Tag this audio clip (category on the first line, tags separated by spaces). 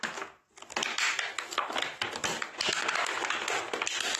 Sound effects > Objects / House appliances
plastic-detonations plastic-out Plastic-recycling